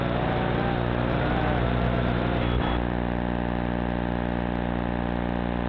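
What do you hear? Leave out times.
A steady electrical buzzing hum.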